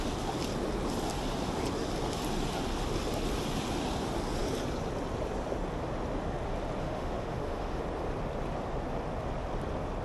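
Steady rush of fast-flowing river rapids. The brighter upper hiss of the white water drops away about halfway through, leaving a duller rush.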